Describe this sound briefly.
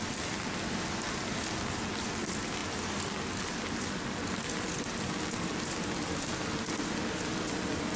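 Steady rain with scattered drops ticking, over a steady low hum.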